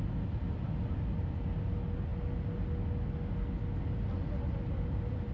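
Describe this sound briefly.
Airbus A320 cabin noise at a window seat by the wing in flight: a steady deep rumble of airflow and the CFM56 engines.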